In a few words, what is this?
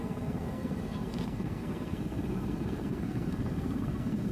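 train whistle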